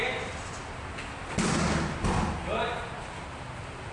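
Two hard strikes, a double right knee, landing on Muay Thai pads in quick succession, the two smacks about two-thirds of a second apart.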